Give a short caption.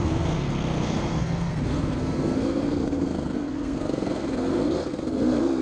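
Enduro motorcycle engine under way, revving up and down again and again as the throttle is worked.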